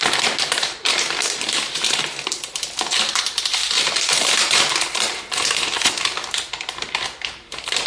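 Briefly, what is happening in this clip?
Snack chip bag crinkling and crackling as it is pulled open by hand, in dense bursts of rustle.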